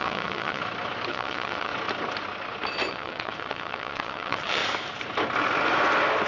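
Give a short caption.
Engine of a city bus idling at a stop, a steady rumbling noise mixed with street traffic.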